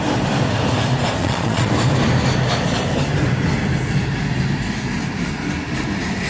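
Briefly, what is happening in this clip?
CSX double-stack container freight train rolling past: a steady rumble of wheels on rail with a few sharp clanks from the cars now and then.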